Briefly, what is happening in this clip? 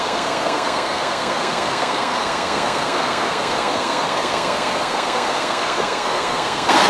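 Mountain stream running over rocks and riffles, a steady rush of water.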